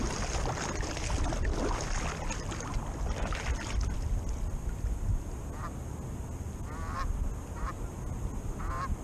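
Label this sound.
goose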